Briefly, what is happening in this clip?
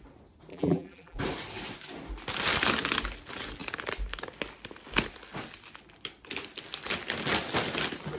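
Plastic food packaging and bags crinkling and rustling in irregular bursts as groceries are picked up and handled, with a few short pauses and the odd light knock of an item being set down.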